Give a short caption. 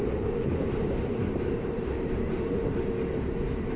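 Tokyo Metro Tozai Line subway train running between stations, heard from inside the car: the steady rumble of wheels on rail with the tone of its permanent-magnet synchronous traction motors.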